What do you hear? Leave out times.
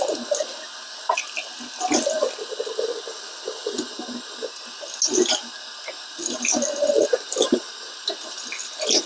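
Tap water running into a stainless steel sink as raw chicken pieces are rinsed by hand, with irregular splashes and small knocks as pieces are handled and dropped into a bowl.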